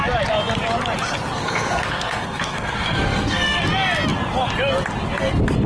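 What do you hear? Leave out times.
Several voices from players and spectators calling out and chattering at once, overlapping so that no single voice carries.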